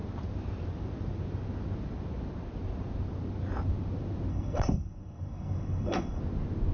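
Driver striking a golf ball off a rubber tee on a driving-range mat: one sharp crack about four and a half seconds in, the loudest sound. A fainter crack follows about a second later.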